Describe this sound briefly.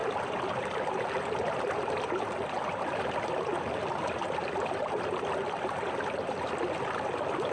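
River water flowing: a steady, even rush of moving water with no breaks or changes.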